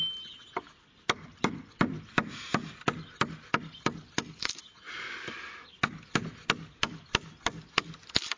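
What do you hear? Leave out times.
A rubber mallet repeatedly striking the wooden handle of a woodcarving gouge, driving it into a plank.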